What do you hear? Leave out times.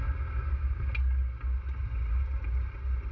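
ATV engine running as the quad is ridden along a rocky wash, with a heavy low rumble throughout.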